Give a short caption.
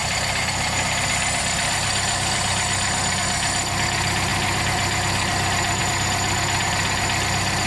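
Toyota 2E carbureted 1.3-litre four-cylinder engine idling steadily, warming up after a cold start with its Aisan carburetor's automatic choke working.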